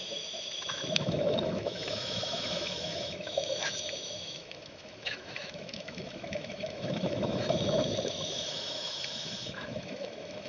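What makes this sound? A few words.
scuba regulator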